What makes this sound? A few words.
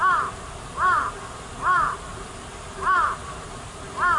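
bird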